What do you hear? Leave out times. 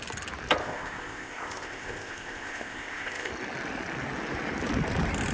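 Bicycle riding along a path: a steady rush of tyre and wind noise.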